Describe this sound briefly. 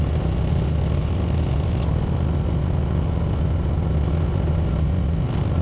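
Tractor engine running steadily while plowing snow, a constant low drone with no change in speed.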